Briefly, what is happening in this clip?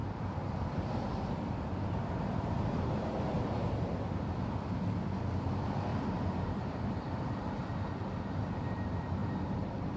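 Steady hum of road traffic on a multi-lane road far below.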